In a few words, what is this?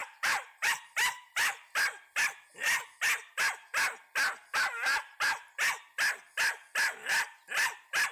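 dog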